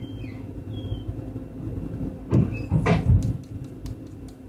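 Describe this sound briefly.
Fingers pressing and working at an LG Viper smartphone's plastic frame: a few faint squeaks.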